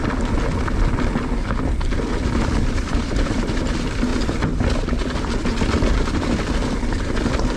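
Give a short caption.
Mountain bike descending a dirt flow trail, heard from a rider-mounted camera: steady wind on the microphone mixed with tyre and trail noise.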